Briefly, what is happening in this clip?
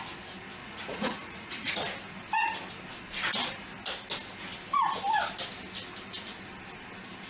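Cockapoo giving short high yips and whines, excited at a toy held out of its reach. Sharp clicks come in between the calls, from its paws landing on the tiled floor as it jumps.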